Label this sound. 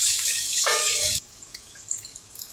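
frying food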